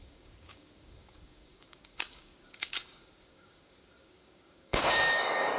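A few small metallic clicks as the pistol is loaded, then two shots from a Sig P220 .45 ACP pistol about a second apart, each with the ringing clang of a hit steel target and a long echo.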